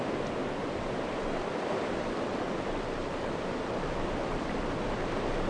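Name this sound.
sea waves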